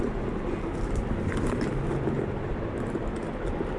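Light clicks and rustles of a hard-shelled bicycle frame bag being handled and turned over, with a couple of sharper ticks partway through.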